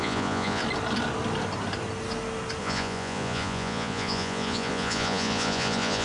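Large planetary stand mixer running steadily, its motor and gearbox giving a steady hum with a held tone, with scattered light clicks.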